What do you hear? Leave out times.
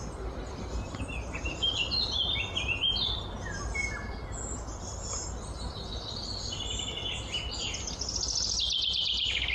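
Birds chirping and calling.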